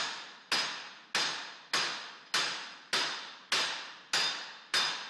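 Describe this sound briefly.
Hand hammer striking a red-hot steel rivet held in a vise to forge its head.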